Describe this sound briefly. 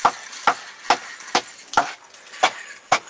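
A blade chopping on wood.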